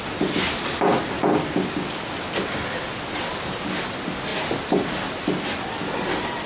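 Paintbrush working acrylic paint on a canvas, with soft repeated brushing swishes. Two sharp knocks come about a second in, with a few lighter taps near the end.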